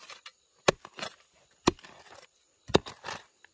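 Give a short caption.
A long-handled digging tool chopping into stony soil to dig a post hole.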